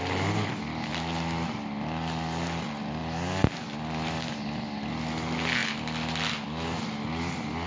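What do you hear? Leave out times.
Backpack brush cutter's small engine running under load.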